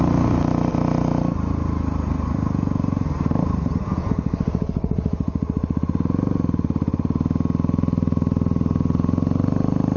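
Single-cylinder engine of a Yamaha WR dirt bike heard from the saddle. It runs at riding revs, drops in pitch about one and a half seconds in as the throttle closes, then runs at low revs with slow, even firing pulses as the bike slows down.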